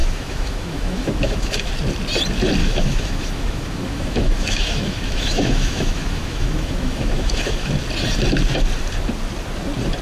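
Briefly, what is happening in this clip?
Surf boat crew rowing together.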